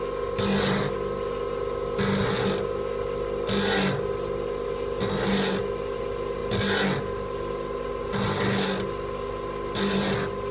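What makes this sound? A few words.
bench grinder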